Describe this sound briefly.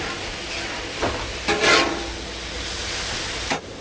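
Garlic and food sizzling on a Blackstone flat-top griddle.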